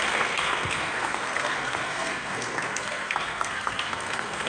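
A small crowd of spectators applauding: many hands clapping together, with single sharp claps standing out, easing off slightly toward the end.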